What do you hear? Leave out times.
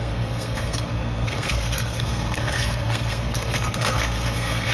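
Stationery being packed into a fabric pouch: paper and plastic sticker packets rustling with scattered light clicks, over a steady low hum.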